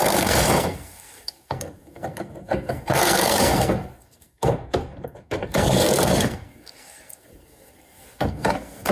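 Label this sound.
impact driver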